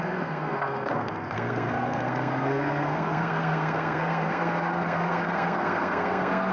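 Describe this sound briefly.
A youth ministock race car's engine, heard from inside the car, running hard at racing speed.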